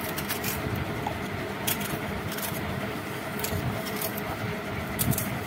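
Small knife slicing a green capsicum (bell pepper) into thin strips: a scattered series of faint crisp cutting clicks, over a steady low hum.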